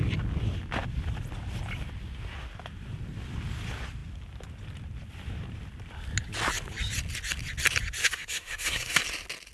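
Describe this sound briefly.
Wind buffeting the microphone in a gusting low rumble, over irregular snaps, cracks and scrapes of dry birch sticks being handled and stacked for a fire.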